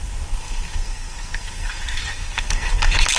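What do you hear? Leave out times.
Water and wind noise around a plastic fishing kayak at sea, with scattered clicks.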